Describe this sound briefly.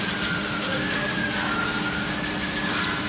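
Steady running noise of a polycarbonate corrugated sheet extrusion line: a constant hum with a higher whine that wavers slightly in pitch.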